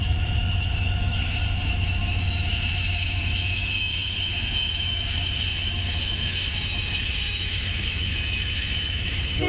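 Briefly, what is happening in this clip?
Intermodal freight train rolling past with a steady low rumble and wheel noise, while a locomotive's multi-note air horn sounds the grade-crossing signal: a long blast, a short one and a long one.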